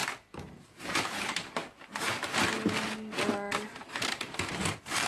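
Paper gift wrappers rustling and crinkling as hands rummage through a cardboard box of wrapped Christmas calendar packets. A brief low hum-like voice sound about two and a half seconds in.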